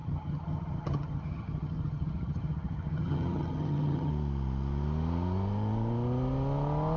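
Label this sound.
motorcycle engine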